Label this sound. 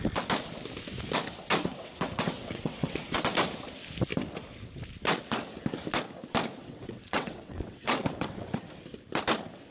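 rifle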